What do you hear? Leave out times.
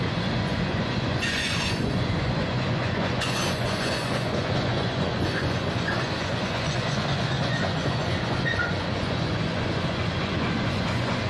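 Freight train of steel-coil flatcars rolling past: a steady rumble and clatter of wheels on rail.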